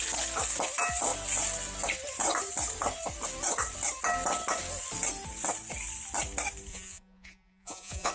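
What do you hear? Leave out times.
Chopped shallots and green chillies sizzling in hot oil in a kadai, with a spatula scraping and clicking against the pan as they are stirred.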